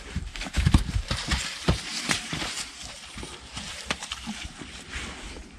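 Orlov trotter horse moving about on its hooves: irregular knocks and thuds, heaviest in the first two seconds, with scuffling and sharp clicks.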